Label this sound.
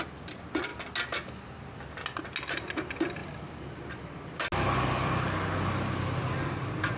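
metal clinks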